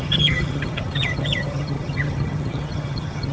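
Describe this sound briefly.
Birds calling.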